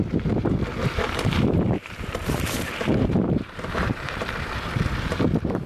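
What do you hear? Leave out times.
Wind buffeting the microphone during a bicycle ride on a dirt trail, gusty and loud with many small knocks.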